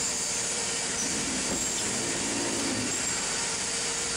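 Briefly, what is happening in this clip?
Loud, steady running noise of metal-shop machinery, a dense roar with a faint steady hum in it.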